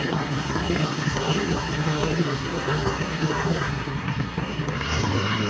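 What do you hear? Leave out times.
Motorcycle engine running while riding over a bumpy dirt track.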